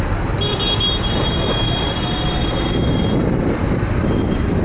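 Street traffic of motorcycles and scooters running, with a vehicle horn held for about two and a half seconds from about half a second in, and a brief fainter honk near the end.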